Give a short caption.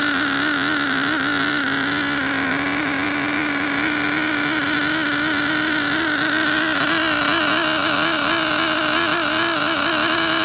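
OS Max R21 3.5 cc two-stroke nitro engine in an RC car running steadily during its break-in, on the very rich factory carburettor setting.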